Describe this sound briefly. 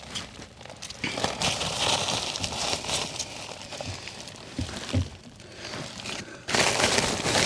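Irregular rustling, scraping and crinkling with scattered knocks: someone working in a cramped spray-foam-insulated attic, handling conduit.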